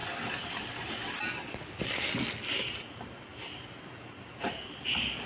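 A few faint clinks and scrapes of a wire whisk against a stainless steel pot as flour is stirred into melted butter to make a roux.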